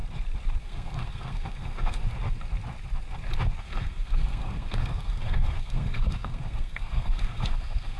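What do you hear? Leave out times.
Mountain bike rolling fast down a rough dirt singletrack: wind buffeting the handlebar-mounted camera's microphone as a steady low rumble, with frequent clicks and knocks from the bike rattling over the bumps.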